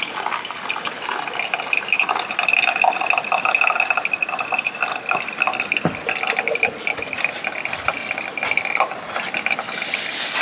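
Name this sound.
pour-over coffee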